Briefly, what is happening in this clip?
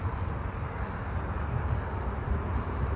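Insects calling.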